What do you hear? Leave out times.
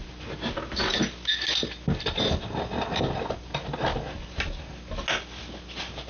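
Cordless drill-driver run in short bursts, fastening bolts and nuts that hold an aluminium rail to the board.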